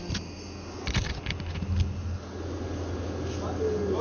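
A few knocks and scrapes as the camera is set down and adjusted on a concrete ledge, the sharpest right at the start and a cluster about a second in, over a steady low hum.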